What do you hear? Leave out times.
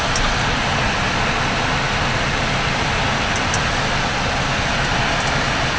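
Steady rush of the climate-control blower with a low rumble underneath, inside the cabin of a parked car with its engine running.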